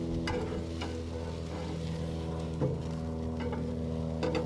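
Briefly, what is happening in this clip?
Food sizzling on a barbecue, with a few short clicks and scrapes of a cooking utensil against the grill. A steady low mechanical hum runs underneath.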